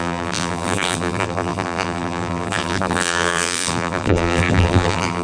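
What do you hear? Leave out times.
Close-up eating sounds: a person chewing and biting food, with many short clicks and scrapes of a spoon against a plate.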